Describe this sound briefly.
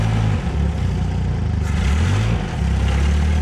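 GAZ-69 jeep's four-cylinder petrol engine running as the loaded jeep manoeuvres.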